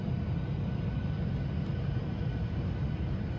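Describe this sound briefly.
Steady cabin noise of a Boeing 737-800 on final approach, heard from a window seat over the wing: a deep, even rumble of airflow and CFM56-7B engines, with a faint steady whine on top.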